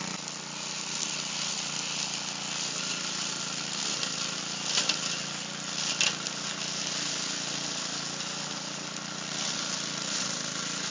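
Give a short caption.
Old walk-behind rotary lawn mower's small petrol engine running steadily while mowing grass and weeds.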